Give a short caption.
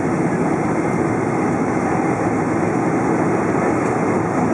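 Steady engine and airflow noise inside the cabin of a Boeing 747-400 with Rolls-Royce RB211 engines, descending on approach with flaps extended.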